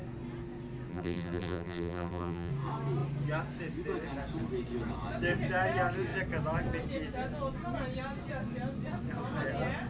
Neuwiedenthal, Hamburg, Deutschland - The S3 Buxtehude and stade train
The train going to Neuwiedenthal on evening. Some turkish people talking loudly and an angry woman with a bike.